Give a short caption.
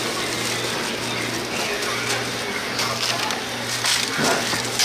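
Busy market stall ambience.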